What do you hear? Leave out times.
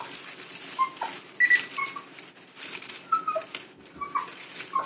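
Dry leaves and fleece bedding rustling and crackling as a hand wrestles with a young squirrel, with repeated short high squeaks scattered through.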